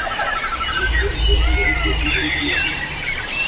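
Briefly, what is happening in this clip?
Several birds chirping and singing at once, with quick repeated notes overlapping.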